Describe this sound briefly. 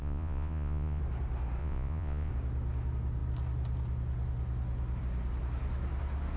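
Semi truck's diesel engine running steadily as the truck drives off, with a few faint clicks.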